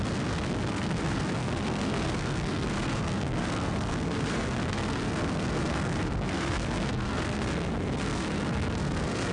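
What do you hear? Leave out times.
Offshore racing powerboat engines running at high speed, mixed with heavy wind noise on the microphone and rushing water; loud and steady.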